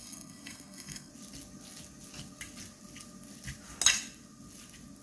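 A metal fork scraping and clinking against a ceramic plate as it mixes spiced minced meat, in faint small ticks and scrapes with one sharper clink about three and a half seconds in.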